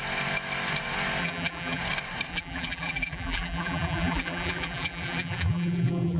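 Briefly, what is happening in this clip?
Off-road race truck engine. First it is heard from inside the cab under a dense rattle and clatter from the rough ride.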